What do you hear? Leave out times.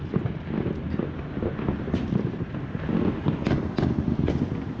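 Fireworks going off without a break.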